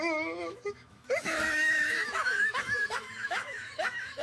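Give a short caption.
A person laughing hard: a pulsing, wavering laugh.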